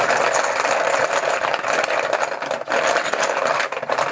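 Poker-style team chips being shaken in a container, a dense, continuous rattling clatter that stops near the end.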